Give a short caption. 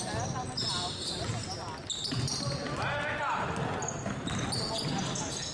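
A basketball bouncing on a hardwood gym floor during play, among players' and spectators' voices echoing in a large sports hall.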